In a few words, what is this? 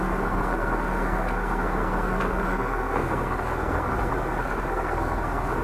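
truck engine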